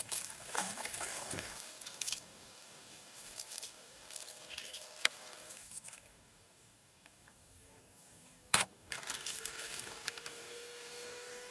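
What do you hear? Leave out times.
Kayak paddle working the water: splashing and dripping as the boat is maneuvered.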